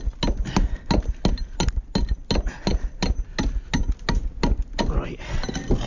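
Brick hammer chipping the edge off a clinker concrete block with quick, even blows, about four a second. The blows stop about five seconds in and a brief rough, gritty noise follows.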